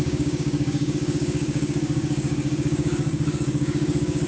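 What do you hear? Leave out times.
Suzuki Gixxer SF 250's single-cylinder engine idling steadily through a full aftermarket exhaust with a modified muffler.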